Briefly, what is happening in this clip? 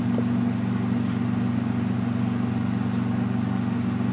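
Steady low mechanical hum made of several low tones, with a few faint light ticks.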